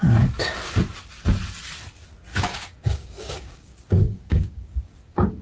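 A paper napkin rustles as hands are wiped on it, followed by several short knocks and taps of objects being handled and set down on a stone countertop.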